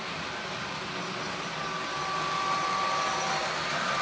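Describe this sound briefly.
Model trains running around a layout loop.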